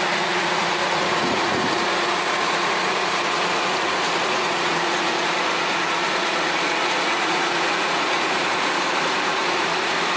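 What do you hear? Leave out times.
Ponsse Buffalo forestry forwarder's diesel engine running as the machine is driven up onto a lowbed trailer.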